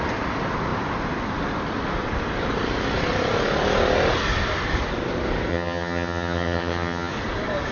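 Street traffic: a steady hum of road traffic with a vehicle passing close, its sound swelling and peaking about three and a half seconds in, over faint background voices.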